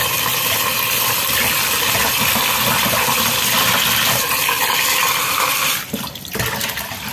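Tap water running into a stainless steel sink as a bowl is rinsed under it, a steady splashing rush that stops abruptly about five and a half seconds in. After that it is quieter, with a few soft knocks.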